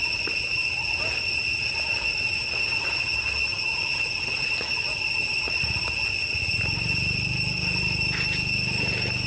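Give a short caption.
Steady insect chorus in forest: one unbroken high-pitched whine with a fainter overtone above it, and a weaker on-and-off lower tone.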